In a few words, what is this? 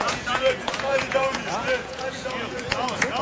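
whistle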